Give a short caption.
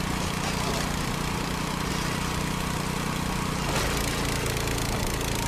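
Motor of a homemade log splitter running steadily under load as logs are split.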